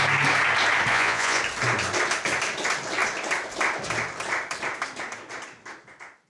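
A small audience applauding with many hands clapping; the applause thins out and fades away about six seconds in.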